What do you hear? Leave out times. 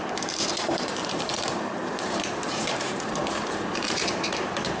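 Handling noise of a full-grain leather belt being worked through its brass buckle and keeper: irregular rustling and small clicks as the leather slides and rubs and the buckle knocks about.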